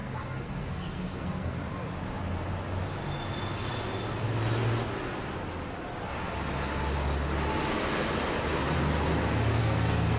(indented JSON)
{
  "date": "2006-01-03 21:45:00",
  "description": "Captured from a 5th floor balcony facing the street; Av. Julius Nyerere, Maputo, Mozambique; equipment used: Sony MZ-R70 and ECM-MS907.",
  "latitude": "-25.97",
  "longitude": "32.59",
  "altitude": "67",
  "timezone": "Africa/Maputo"
}